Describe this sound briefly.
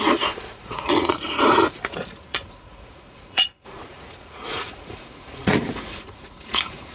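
A person eating with chopsticks and a spoon from metal camp bowls: repeated short clinks of utensils against the bowls, with longer soft stretches of eating sounds in between.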